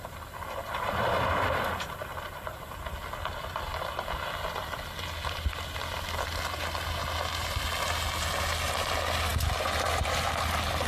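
A 2005 Chevrolet Silverado 1500's 4.8-litre V8 running steadily at idle. A few sharp knocks come in over it, the loudest two near the end.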